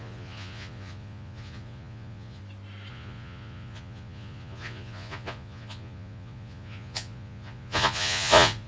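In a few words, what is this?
electric screwdriver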